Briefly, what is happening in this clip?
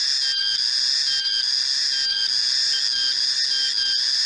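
Cicada calling.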